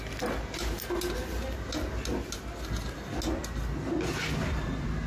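Scattered light metallic clicks and taps, at irregular intervals, from a stainless steel mixer jar as the screws and nut holding its new bush are fitted and tightened with a screwdriver.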